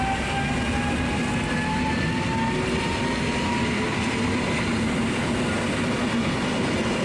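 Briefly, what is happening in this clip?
SKM EN57AKM electric multiple unit running past with steady wheel-on-rail noise.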